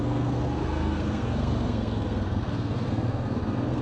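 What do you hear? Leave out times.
2019 Yamaha Kodiak 700 ATV's single-cylinder engine running steadily while the machine rides a dirt trail.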